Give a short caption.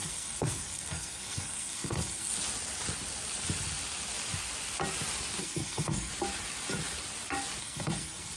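Okra and other vegetables sizzling in a pot with a steady hiss, while a wooden spatula stirs them, knocking and scraping against the pan at irregular intervals.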